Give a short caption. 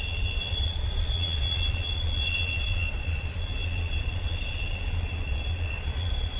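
Norfolk Southern container freight train rolling past at a distance.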